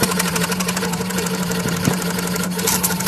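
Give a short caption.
HP inkjet printer printing a page.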